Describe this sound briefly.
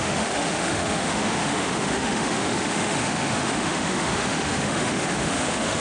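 Sea surf breaking and washing up a sandy, rocky shore in a steady wash of noise, with wind buffeting the microphone.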